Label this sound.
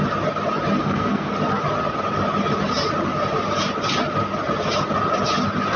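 room tone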